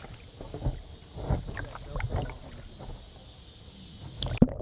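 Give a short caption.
Water splashing and sloshing in irregular bursts as a landing net is dipped and moved through pond water.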